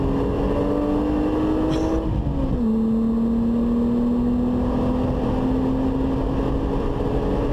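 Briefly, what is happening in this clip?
VW Golf 3 VR6 engine heard from inside the car at full throttle on a race track.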